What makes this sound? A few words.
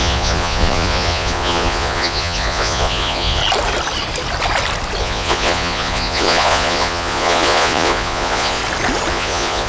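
water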